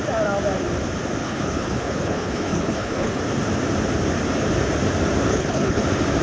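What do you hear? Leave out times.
Waterfall pouring into a rock pool.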